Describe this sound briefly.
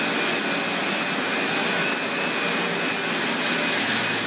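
Steady industrial machinery noise on a factory floor: a constant loud drone with a thin high whine over it, and a few faint clicks.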